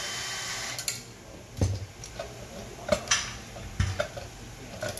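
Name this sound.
drill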